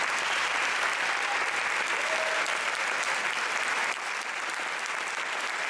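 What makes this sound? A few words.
applause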